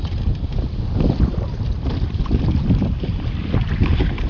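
Strong wind buffeting the microphone in gusts, a heavy low rumble, over choppy sea water splashing around a kayak.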